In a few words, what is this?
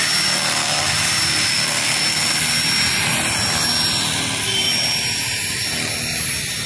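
power tool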